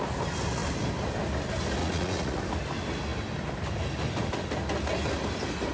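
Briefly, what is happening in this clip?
A CSX freight train's cars rolling past, their steel wheels clattering steadily over the rail joints.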